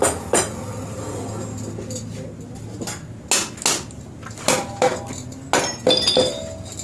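Sharp metal knocks and clinks, about a dozen in irregular clusters, some ringing briefly: metal exhaust parts being tapped together as the muffler's filter tube is fitted into the silencer body.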